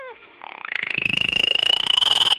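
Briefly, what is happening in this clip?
A caged starling with a white head and black wings calls loudly over and over.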